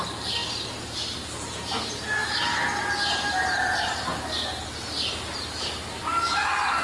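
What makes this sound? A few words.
rooster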